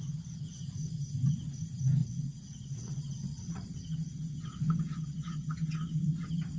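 Night chorus of crickets and other insects, a steady high pulsing trill, over a loud, wavering low hum. A few short clicks come around the middle.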